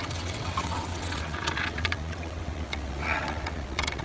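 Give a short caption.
Fishing rod and reel being worked to bring in a hooked fish: scattered small clicks and rattles from the reel and handling, over a steady low hum.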